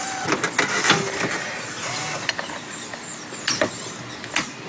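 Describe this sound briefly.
Three sharp clicks from the dash switches of a Yamaha Rhino side-by-side with its engine off.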